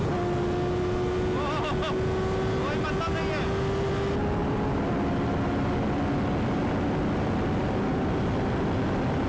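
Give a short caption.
Honda CBR650R inline-four with an Austin Racing slip-on exhaust.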